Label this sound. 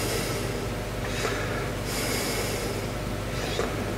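breathing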